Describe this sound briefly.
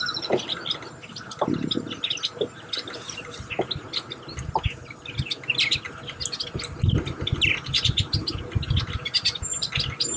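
Common merganser ducklings peeping, a dense scatter of short high chirps from many birds at once.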